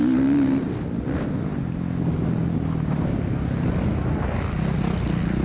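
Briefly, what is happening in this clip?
Motocross dirt bike engine heard up close from a camera on the bike, revving hard and easing off over and over as it is raced around the track. There are quick rises in pitch as it accelerates, and the throttle shuts off briefly a few times.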